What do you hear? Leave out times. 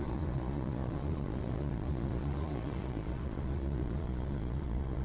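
Car cruising at freeway speed, heard from inside the cabin: a loud, steady low rumble of tyre and road noise.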